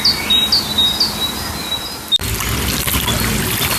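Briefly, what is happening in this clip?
Birds calling over quiet outdoor ambience.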